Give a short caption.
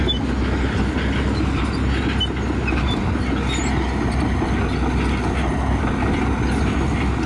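Bulldozer's diesel engine running under load with the steel tracks clanking and rattling.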